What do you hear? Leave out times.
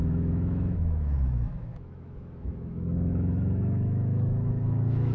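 2001 Subaru Impreza RS's 2.5-litre flat-four engine heard from inside the cabin, pulling up through the gears: its note climbs in pitch and drops back at each of several gear changes.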